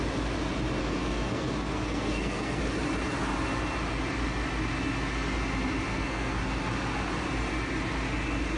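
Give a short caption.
Steady mechanical hum of an Anderson Maxxis 3116 NC 5-axis CNC router powered up, with a low rumble and a faint high whine, and no cutting heard.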